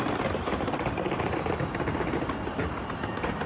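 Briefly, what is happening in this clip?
Large fireworks display going off nonstop: a dense crackle of many rapid bangs and pops.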